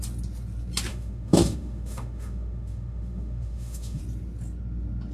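Light rustling with a few sharp clicks and crinkles from artificial eucalyptus stems being tucked into a greenery wreath. The sharpest clicks fall in the first two seconds, over a steady low hum.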